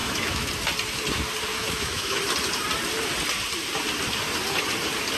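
Heavy rain pouring down in a storm, a steady dense hiss with scattered sharp taps.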